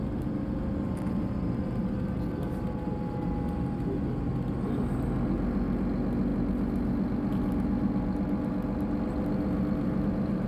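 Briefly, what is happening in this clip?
Diesel engine of a Solaris Urbino 18 III articulated city bus idling steadily at a standstill.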